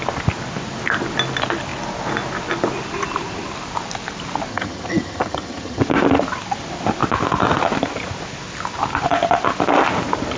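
A person chewing crunchy food, with sharp crunches in loud clusters past the middle and again later.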